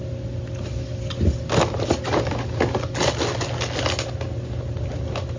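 Snack packaging crinkling as it is picked up and handled, a quick run of crackles starting about one and a half seconds in and dying away shortly before the end.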